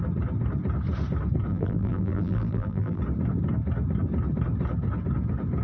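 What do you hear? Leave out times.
Small wooden fishing boat's engine running steadily while the boat is underway on the sea.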